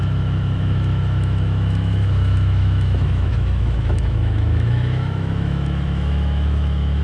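Side-by-side UTV engine running steadily as the machine drives along, heard from on board, with a slight shift in engine pitch past the middle.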